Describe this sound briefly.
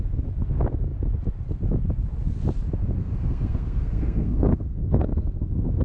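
Strong wind buffeting the microphone, a heavy low rumble with irregular gusts, over waves washing against rocks.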